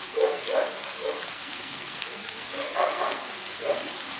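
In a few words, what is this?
rain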